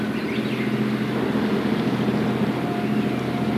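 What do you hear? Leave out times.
Steady low hum of the helicopter destroyer JS Kaga's machinery as the ship passes close by, over a haze of water noise from its hull.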